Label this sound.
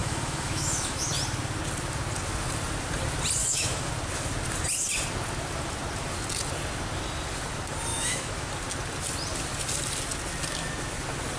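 bird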